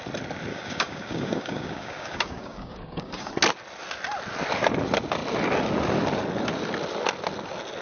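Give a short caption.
Skateboard wheels rolling on concrete, broken by many sharp clacks of the board popping and landing and the scrape of the trucks grinding a ledge. The rolling noise starts and stops abruptly several times as one clip follows another.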